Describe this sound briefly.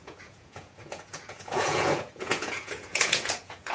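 A bare hand squeezing and kneading thick semolina-and-flour batter with grated coconut in a steel bowl: irregular wet squelches.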